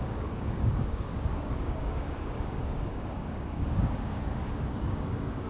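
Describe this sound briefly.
Steady city street noise: a low traffic rumble.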